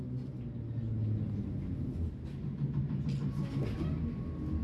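ZiU-682 trolleybus on the move, heard from inside the cabin: a steady low rumble and hum of the running vehicle, with a faint whine joining near the end.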